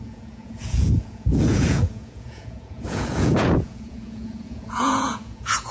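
Three puffs of breath blown through a bubble wand, hitting the microphone, the second longer and the third the loudest.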